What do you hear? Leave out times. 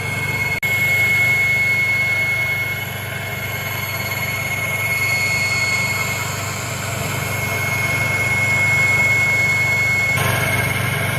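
Metal lathe boring out the inside of a metal tube with a boring bar: the machine runs steadily with a low hum and a thin, steady high whine from the cut.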